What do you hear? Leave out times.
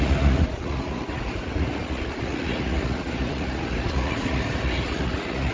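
Aircraft engine noise.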